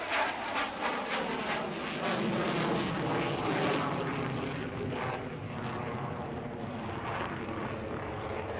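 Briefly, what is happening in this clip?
Jet fighter flying overhead, its engine noise running continuously and sweeping in pitch as the aircraft passes and turns, with a crackling edge.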